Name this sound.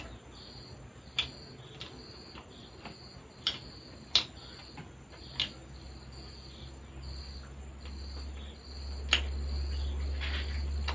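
cricket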